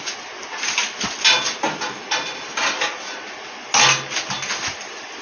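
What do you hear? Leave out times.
Irregular handling noises.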